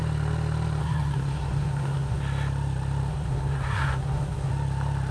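Kawasaki Ninja 1000's inline-four engine idling steadily.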